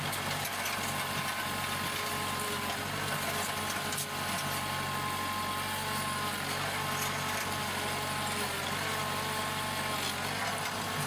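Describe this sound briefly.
Compact tractor engine running steadily while the tractor drags a box blade, with a fainter higher whine over the engine note.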